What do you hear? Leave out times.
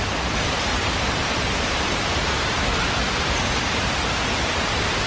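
Steady, even rushing noise with no separate events.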